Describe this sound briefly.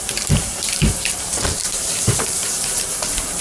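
Handling noise of a phone being carried: irregular clicks and knocks.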